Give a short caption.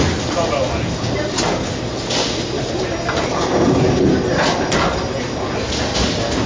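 Bowling alley din: the low rumble of balls rolling on the lanes.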